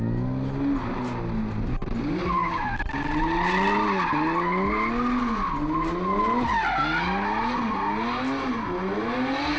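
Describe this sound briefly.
1986 BMW 3-Series turbo drift car sliding sideways, its tyres squealing continuously.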